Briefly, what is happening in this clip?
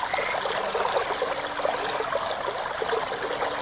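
Stream water running and trickling steadily over rocks.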